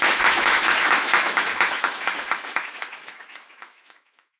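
Audience applauding: many hands clapping at once, the claps thinning out and dying away about four seconds in.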